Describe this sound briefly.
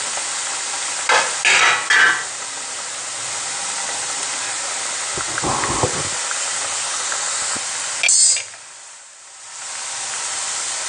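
Gujiyas deep-frying in hot oil in a kadhai, a steady sizzle.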